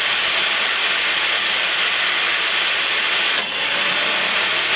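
Table saw motor and blade running at full speed with a steady rushing noise. About three and a half seconds in, the blade bites a 1.5-inch dowel blank fed into a cannon tube over the blade and flings it out with one sharp crack: a deliberately staged kickback.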